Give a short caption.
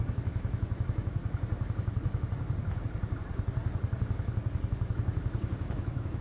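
Vintage tractor engine running steadily with an even, rapid beat.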